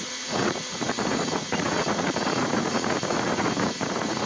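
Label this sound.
belt sander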